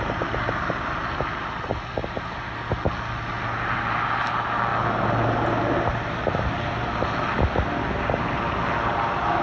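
Helicopter running on the ground with its rotors turning, a steady turbine-and-rotor rush with a low hum beneath. A few light clicks are scattered through it.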